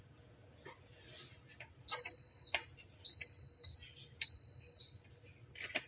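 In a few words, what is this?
oven beeper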